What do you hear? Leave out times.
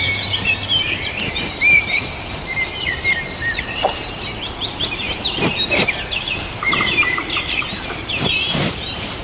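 Many small birds chirping and singing together, dense and continuous, with a few short thumps scattered through it.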